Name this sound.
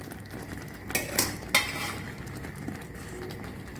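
pan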